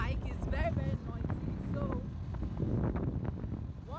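Wind buffeting the phone's microphone, a loud, steady low rumble, under a woman's voice talking.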